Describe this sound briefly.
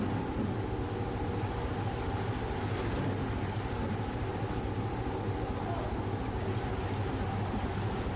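Steady drone of a stern trawler's engine and deck machinery while the codend is hauled in, with a fast low throb.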